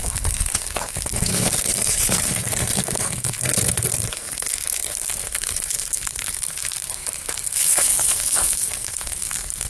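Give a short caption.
Freezing rain falling on ice-glazed surfaces: a dense hiss made of many tiny ticks.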